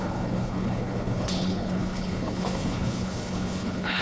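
Claw machine running with a steady electric hum, and a few faint clicks as the claw works over the plush toys.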